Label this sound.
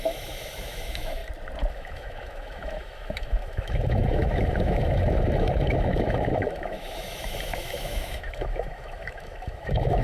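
scuba regulator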